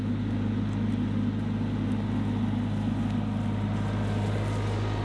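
Compact loader tractor's engine running at a steady, unchanging pitch as the tractor drives across the field.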